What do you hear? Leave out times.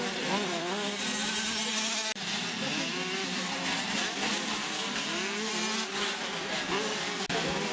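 Several 125 cc two-stroke motocross bikes racing on a dirt track, their engines revving up and down over one another as riders accelerate, shift and jump.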